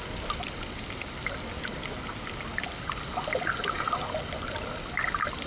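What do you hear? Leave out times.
Muffled underwater sound heard through a waterproof camera housing.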